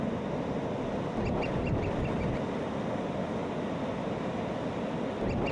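Surf breaking on a beach, with two short bursts of rapid, repeated gull calls, the first about one and a half seconds in and the second near the end.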